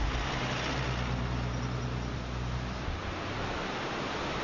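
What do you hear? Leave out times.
Steady rush of a waterfall and river.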